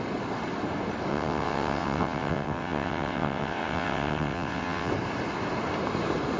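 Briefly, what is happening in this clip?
Surf breaking on a beach with wind buffeting the microphone, a steady rushing noise with a few light clicks.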